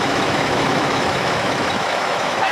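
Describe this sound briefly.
Safetran mechanical railroad crossing bells ringing steadily.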